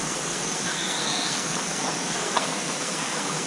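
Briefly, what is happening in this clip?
Steady rushing hiss of open-air ambience.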